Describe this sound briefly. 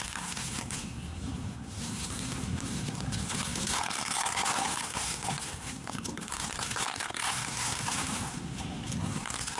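Dry sand-and-cement blocks crushed and crumbled by hand: gritty crunching as the lumps break.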